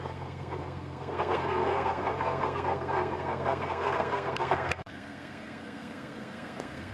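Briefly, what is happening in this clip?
Land Rover 4x4 engine running steadily.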